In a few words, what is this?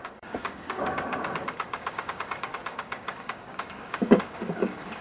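kettle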